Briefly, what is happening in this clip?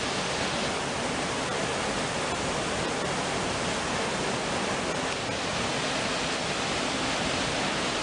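Ryuzu Falls, a cascade waterfall edged with ice, rushing steadily over rock.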